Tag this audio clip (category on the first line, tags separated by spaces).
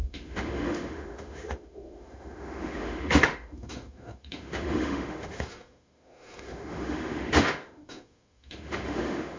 Sound effects > Objects / House appliances
close drawer foley kitchen open Phone-recording slide